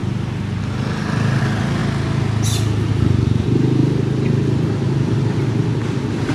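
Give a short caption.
A motor vehicle engine running steadily, a low rumble that shifts slightly in pitch.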